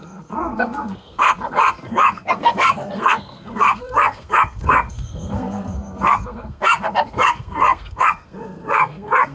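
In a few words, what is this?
dog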